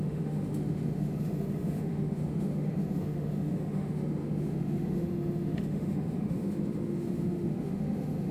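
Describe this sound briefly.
Steady cabin noise of a jet airliner taxiing after landing, heard from inside the cabin: the engines at idle and the airflow make an even, low hum that holds at one level throughout.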